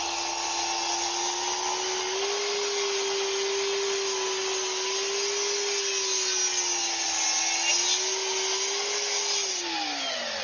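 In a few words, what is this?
mitre saw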